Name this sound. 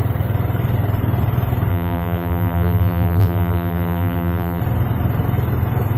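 vehicle engine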